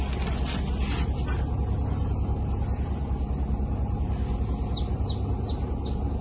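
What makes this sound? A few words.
hum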